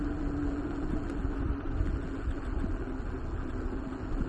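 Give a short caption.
Wind rumbling on the microphone of a camera on a moving electric bicycle, over a steady low hum from the bike's motor.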